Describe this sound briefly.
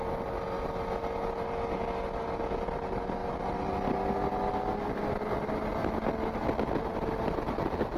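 Inline-four motorcycle engine under way.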